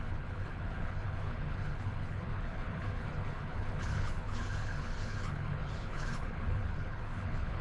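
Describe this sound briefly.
CAF Urbos 100 tram running along the track, heard from the driver's cab.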